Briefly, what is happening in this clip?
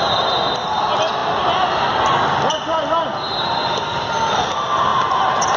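Youth basketball game sounds in a large indoor hall: a basketball dribbling, players' and spectators' voices calling out in the background, and a few short, high sneaker squeaks on the court.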